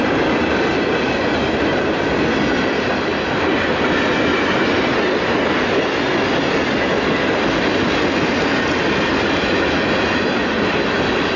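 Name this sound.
freight train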